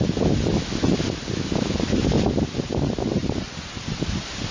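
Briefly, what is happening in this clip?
Steady hiss of wind through foliage.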